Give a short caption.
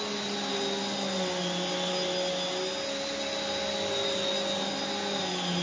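Prolux X8 Elite backpack vacuum running with its EBK360 power nozzle on carpet: a steady motor hum with a high whine.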